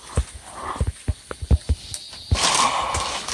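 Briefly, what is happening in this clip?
Footsteps and rustling in forest leaf litter: scattered soft thumps.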